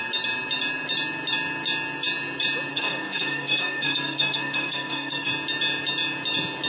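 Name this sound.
crossing bell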